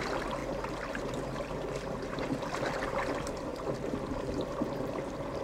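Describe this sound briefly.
Shallow river water running and trickling steadily.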